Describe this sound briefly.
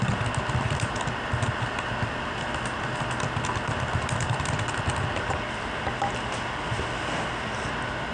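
Typing on a computer keyboard: uneven bursts of keystrokes with short pauses between them, over a steady low hum.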